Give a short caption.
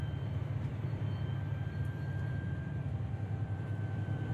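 Engine-driven wood chipper running steadily, with a low engine drone and a steady high whine over it.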